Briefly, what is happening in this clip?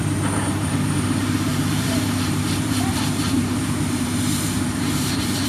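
A steady low mechanical hum throughout.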